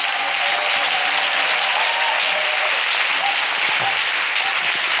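A large congregation clapping, a dense even applause with a few voices calling out faintly through it; it fades out near the end.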